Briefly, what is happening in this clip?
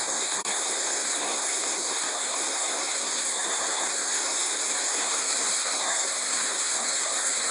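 Waterfall: water pouring and splashing down rock slabs close to the microphone, a steady, loud rush.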